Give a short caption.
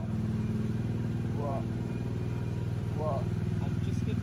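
Small petrol engine of an Autopia ride car running steadily with an even, low drone.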